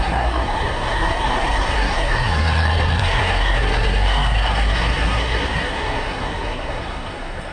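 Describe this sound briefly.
City street traffic fading in.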